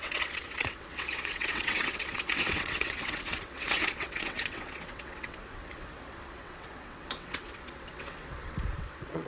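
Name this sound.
whisk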